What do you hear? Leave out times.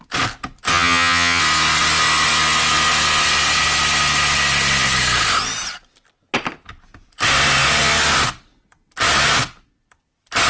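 Milwaukee cordless impact driver hammering as it backs a long bolt out of a wood block.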